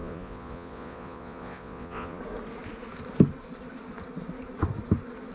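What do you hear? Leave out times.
Honeybees of a shaken-out colony buzzing in a steady hum as they fly around the hive, with brief sharp ticks now and then.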